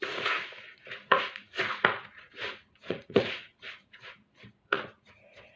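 Spatula scraping and stirring through grated pumpkin, cornmeal and coconut flakes in a plastic mixing bowl, in repeated irregular strokes a few times a second.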